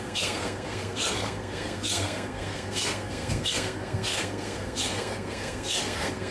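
A man breathing hard during burpees with push-ups: short, sharp breaths, about one a second, in a steady rhythm.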